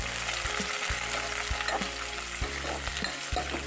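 Sliced onions sizzling in hot mustard oil in a steel kadai with whole spices, stirred with a metal spatula that scrapes and taps against the pan roughly twice a second.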